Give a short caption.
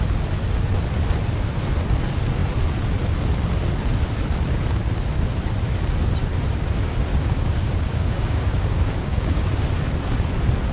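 Steady rushing noise with a low rumble underneath, even in level throughout, with no distinct calls or impacts.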